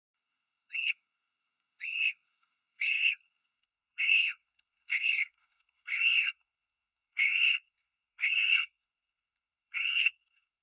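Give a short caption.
Hoary marmot whistling.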